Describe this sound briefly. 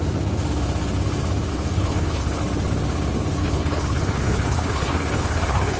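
Boat engine running steadily under way, a constant low hum with a steady tone, over the hiss of water churning in the wake.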